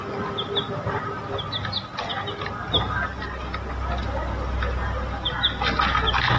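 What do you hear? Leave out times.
Young chicks peeping faintly: short, high cheeps scattered through.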